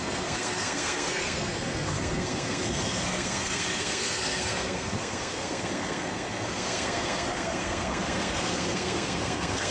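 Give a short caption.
Norfolk Southern intermodal freight train rolling slowly past below, its steel wheels clattering over the rail joints in a steady rumble.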